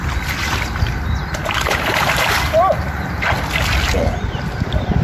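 Splashing and sloshing in shallow water as a carp is let go from the hands and kicks free, several splashes over the first four seconds with one sharp slap about two seconds in.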